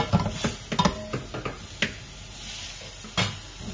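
Slotted metal spoon scraping and knocking against a stainless steel pan as cabbage, peas, carrots and chicken are stir-fried, with irregular sharp clacks over a soft sizzle.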